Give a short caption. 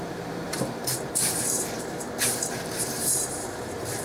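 Wooden chopsticks working an onion ring through dry panko crumbs in a stainless steel bowl.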